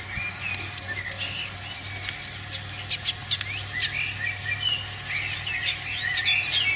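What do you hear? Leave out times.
Birdsong.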